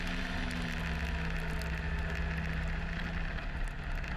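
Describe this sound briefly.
Yamaha Apex snowmobile's four-stroke engine running at trail speed with track and wind hiss. The engine note dips and rises briefly.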